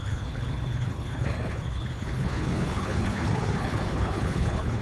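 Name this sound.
traffic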